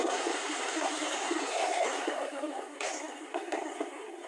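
A volleyball being struck by players' hands and forearms in passing: a few sharp slaps, the loudest about three seconds in, followed by two lighter ones.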